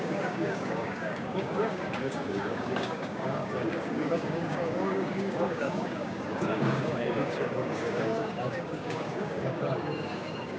Maribor, Vodnikov Trg, market - saturday market
two gentleman discussing television cables and what one of them ate at the party last night - schnitzel, potato and salad ...
24 May 2014, ~11:00